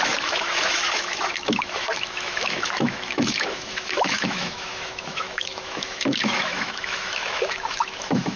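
Wooden canoe paddle stirring and dipping in calm lake water, making a whirlpool: irregular small splashes, drips and swirls every second or so.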